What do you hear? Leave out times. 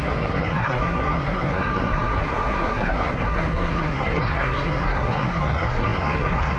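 Car ferry under way, its engine droning steadily with a constant low hum, and passengers talking in the background.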